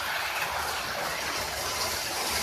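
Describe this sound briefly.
Model train running along layout track, a steady rolling noise of its wheels on the rails.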